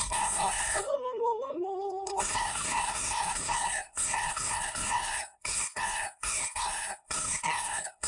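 Rubber squeaky toy ball squeezed over and over, giving a run of loud, short, high-pitched squeaks at about two a second. About half a second in comes one slower, lower, wavering squeak, and near the end a short rising one.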